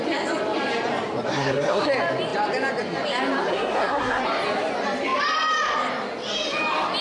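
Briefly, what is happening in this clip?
A group of people chattering at once, many voices overlapping with no single speaker standing out.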